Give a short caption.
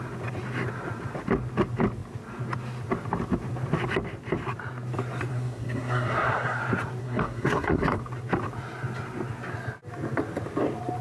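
Hands and a socket tool working inside a car's plastic heater core case: scattered clicks and knocks.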